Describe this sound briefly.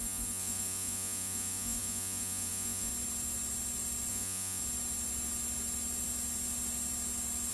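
Steady electrical hum and hiss with a few fixed high whines, unchanging throughout: the noise floor of a silent film's tape transfer, with no other sound.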